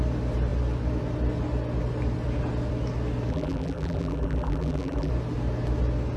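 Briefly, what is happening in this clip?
A steady low mechanical hum under an even hiss, unchanging throughout, starting suddenly.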